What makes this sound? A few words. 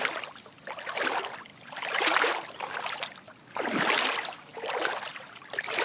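footsteps in water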